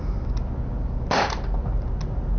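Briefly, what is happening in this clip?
Umarex Walther P38 CO2 full-metal blowback BB pistol firing 4.5 mm steel BBs.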